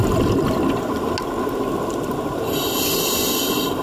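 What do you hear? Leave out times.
Scuba diver breathing through a regulator underwater.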